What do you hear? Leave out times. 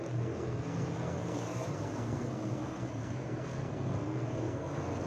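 Dirt late model race cars running laps around a dirt oval. Several engines blend into one loud, continuous noise that rises and falls in pitch as the cars pass.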